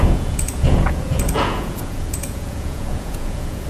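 Several faint, spaced clicks of a computer mouse, about one a second.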